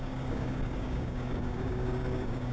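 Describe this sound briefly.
Kawasaki ZX-9R's inline-four engine on the move.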